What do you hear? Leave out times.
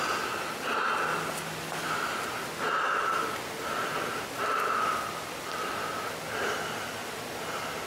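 A man breathing close to the microphone.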